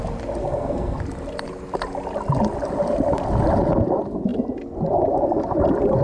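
Muffled rushing and gurgling water picked up by a camera just below the surface among swimming snorkelers, surging unevenly. Being underwater dulls the sound.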